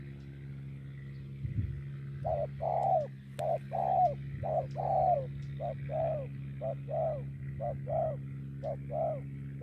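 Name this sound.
dove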